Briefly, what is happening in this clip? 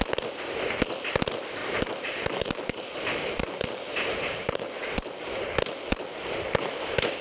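Rapid handgun fire from two shooters shooting at bowling pins.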